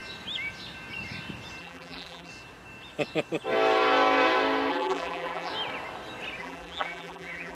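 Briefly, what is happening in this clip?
Locomotive air horn of an approaching BNSF train sounding three blasts.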